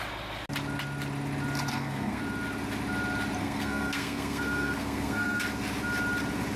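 A truck's reversing alarm beeping evenly, about once every 0.7 seconds, over its running engine, starting about a second in. A few sharp clicks are heard among the beeps.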